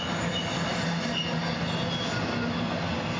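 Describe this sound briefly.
Double-stack intermodal freight train's loaded well cars rolling past, a steady loud rumble of steel wheels on rail.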